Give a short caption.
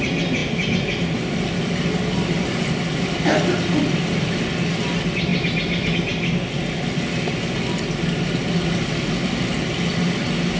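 Steady room noise with a low hum, and a few faint small sounds.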